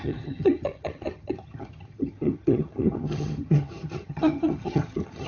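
Close-up eating sounds: rice noodles slurped and chewed, with wet mouth clicks and lip smacks in quick, irregular bursts.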